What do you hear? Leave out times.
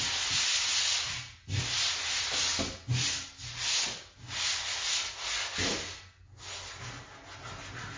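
A hand rubbing back and forth over the black metal lid of a Tuffy deck enclosure, wiping at marks to see whether they are cardboard scuffs or scratches in the finish.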